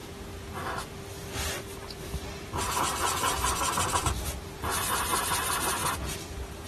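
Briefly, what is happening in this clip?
Felt-tip marker drawing on paper, faint: a few short strokes.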